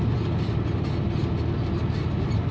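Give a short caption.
Steady road and engine noise heard inside a car driving on a highway: a continuous low rumble of tyres and engine, with a faint hum that fades in and out.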